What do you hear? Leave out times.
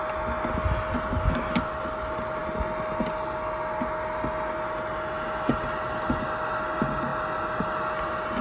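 Eureka Mighty Mite canister vacuum running steadily with a constant motor whine and a rush of air at the wand.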